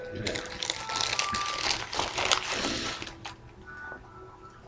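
White paper wrapper of a lamb yiros crumpling and crinkling as it is pulled open by hand, from about half a second in until about three seconds in.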